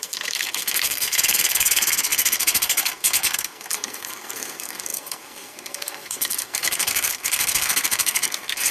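Hand ratchet wrench with a Torx bit clicking rapidly as it is worked to undo Torx screws, in spells with a quieter lull in the middle.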